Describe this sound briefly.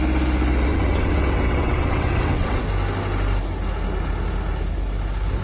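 XCMG LW180K wheel loader's diesel engine running steadily and loudly.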